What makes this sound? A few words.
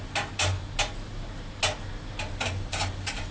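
distribution board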